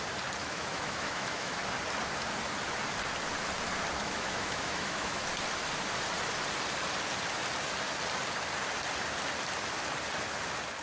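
Steady rain falling: an even hiss with scattered faint drop ticks, fading out at the very end.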